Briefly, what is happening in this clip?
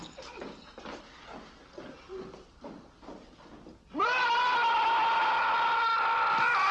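A man screaming at the top of his voice.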